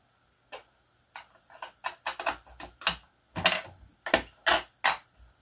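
Ink being worked onto the edges of a paper card: about a dozen short, scratchy strokes and taps at an irregular pace, growing louder after the first few.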